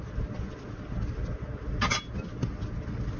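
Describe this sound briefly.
A steel bench scraper chopping through soft dough and knocking on a wooden countertop: a few sharp knocks.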